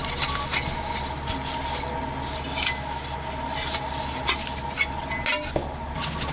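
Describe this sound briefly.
Handling noise from a steel hand saw blade and a wooden saw handle being picked up, turned over and set down on a wooden tabletop: scattered light metallic clinks and taps with a few brief scraping rubs. A faint steady hum runs underneath.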